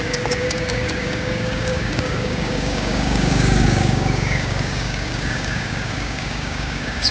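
A vehicle passing on the nearby road, rising and falling about two and a half to three and a half seconds in, with sharp clicks near the start and again near the end.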